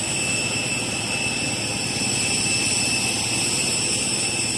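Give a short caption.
Steady jet turbine noise: a loud, even roar with several high, steady whining tones that hold without change.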